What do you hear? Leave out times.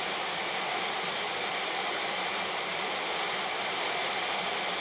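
JetCat P-160SE model jet turbine running steadily in flight, a constant whine over heavy air rushing past, heard from on board the model.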